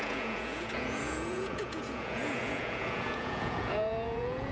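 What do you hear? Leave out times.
Jet airliner cabin during the takeoff roll.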